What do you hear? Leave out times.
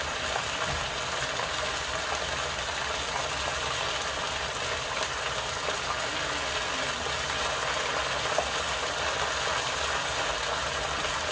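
Battered pork pieces deep-frying in oil at about 180 °C in a frying pan.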